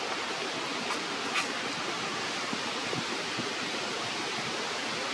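Steady outdoor background hiss, with a couple of faint clicks about a second in.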